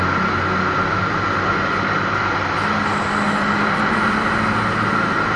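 Eurofox light aircraft in cruise, heard inside the cockpit: the engine and propeller drone steadily, with a thin steady high whine above them.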